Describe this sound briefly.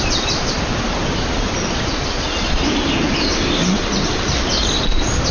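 Steady outdoor background noise.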